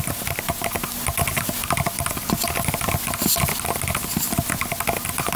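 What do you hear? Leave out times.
Typing on a Chosfox CF81 mechanical keyboard fitted with Summer Lime silent linear switches: a continuous, irregular run of keystrokes.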